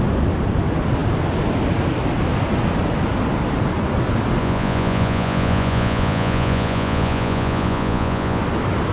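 Waterfall: a loud, steady rush of falling water that starts abruptly and holds even throughout.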